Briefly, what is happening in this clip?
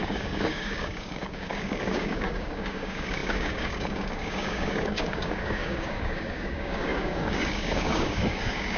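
2020 Specialized Turbo Levo electric mountain bike being ridden over a rough trail: a steady rumble of tyres and wind on the action camera's microphone, with constant small rattles and knocks from the bike.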